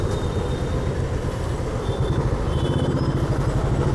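Motorcycle engine running under way with fast, even exhaust pulses, growing louder about three seconds in.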